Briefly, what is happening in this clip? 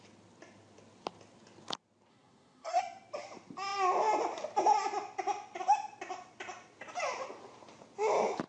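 Babies laughing hard in quick repeated bursts.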